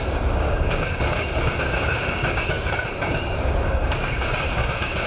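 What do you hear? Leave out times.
Freight train of coal hopper cars rolling steadily past, the steel wheels clattering over the crossing tracks of the junction.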